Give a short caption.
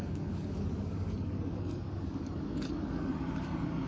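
A 2014 Thomas C2 school bus's Cummins ISB 6.7 inline-six turbodiesel idling steadily.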